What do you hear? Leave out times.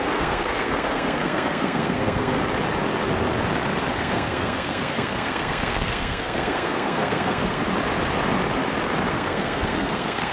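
Super heavy rain pouring steadily, a dense hiss.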